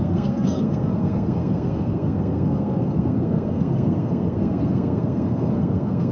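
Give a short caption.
Steady airliner cabin noise in flight: engine and airflow noise, deep and even, at a constant level.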